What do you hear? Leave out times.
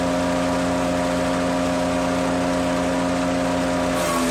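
Petrol engine of a Hecht 6642 wood chipper running steadily.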